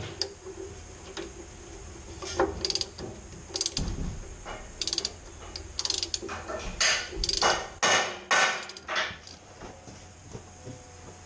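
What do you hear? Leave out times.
Mechanic's hand tools at work under a truck: a ratchet wrench clicking in short runs, with scattered metal clinks and knocks, over a faint steady hum.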